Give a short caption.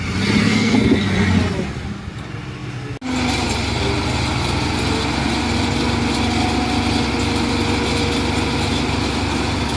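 Heavy earthmoving machine's diesel engine running steadily.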